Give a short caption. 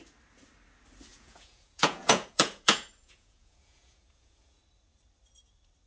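Hand tools being handled on a workbench.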